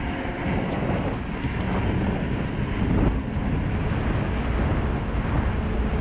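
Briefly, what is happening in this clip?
Wind rushing over a GoPro's microphone on a moving bicycle, a loud, steady low rumble, with tyre noise on asphalt mixed in.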